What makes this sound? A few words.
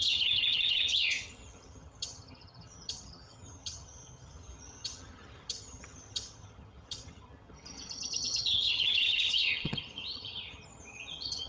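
bird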